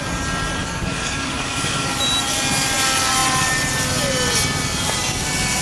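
Raptor RC helicopter in flight: its glow-fuel engine and rotor make a steady whine with several held tones that shift slightly in pitch as it manoeuvres.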